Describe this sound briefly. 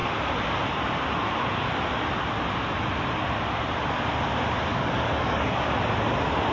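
Steady expressway traffic noise: cars, trucks and buses passing in both directions, a constant rush of tyres and engines with no single event standing out.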